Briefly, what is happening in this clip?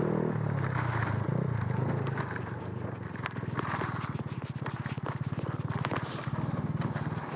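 Motorcycle engine running while riding over a rough, stony dirt track, with the bike knocking and clattering over the bumps.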